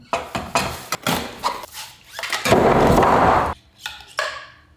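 Parts of a gaming chair being handled: hard plastic and metal pieces knock and clatter against each other and the table during the first two seconds, then a loud rustling rush of about a second, likely the plastic wrapping being pulled.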